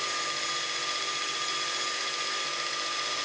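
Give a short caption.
Belt grinder running steadily with a whine while a wooden sword guard is pressed against the sanding belt at the contact wheel and ground to shape.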